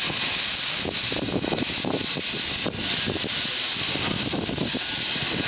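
Steam locomotive and its tender rolling slowly past: a loud, steady hiss of steam over a low, uneven rumble of the running gear.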